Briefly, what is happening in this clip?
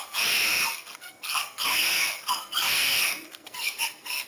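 Newborn baby crying hard.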